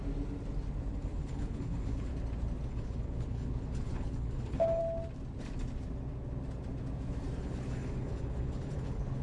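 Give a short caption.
Heavy motorhome driving: a steady low engine and road rumble that swells a little now and then.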